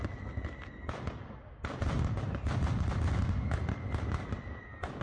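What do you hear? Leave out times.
Mascletà: a loud, unbroken barrage of firecrackers bursting in rapid succession, the bangs crowding together into a continuous rattle.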